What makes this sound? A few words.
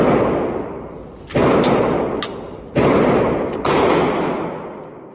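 gunshot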